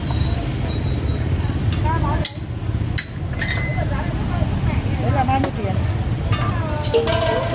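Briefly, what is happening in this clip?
Busy street-market ambience: several people talking over one another.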